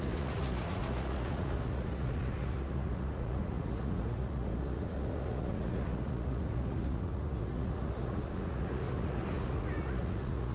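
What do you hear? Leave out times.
Steady travel noise from a vehicle moving along a city street: a continuous low rumble of wind and road noise, with a few brief louder swells as other traffic goes by.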